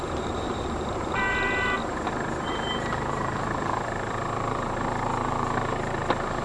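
Steady car engine and road noise heard from inside a slow-moving car's cabin, with a short horn toot about a second in and a single sharp click later on.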